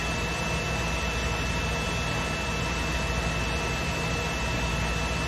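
Steady whirring noise with a low hum and a thin, constant high-pitched whine, unchanging throughout.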